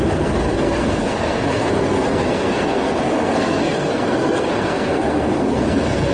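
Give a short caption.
A mixed freight train passing close by.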